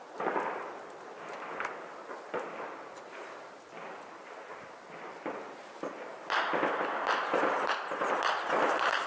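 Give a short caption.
Gunfire during an armed clash.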